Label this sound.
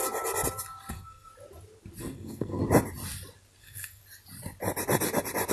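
colored pencil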